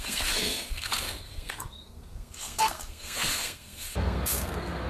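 Handling scrapes and rustles of camp gear, with a sharp metal clink about two and a half seconds in as a stainless sierra cup is set down on a small stove. From about four seconds in, water pours steadily from a plastic bottle into the cup.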